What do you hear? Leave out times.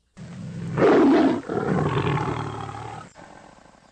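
A big cat roaring.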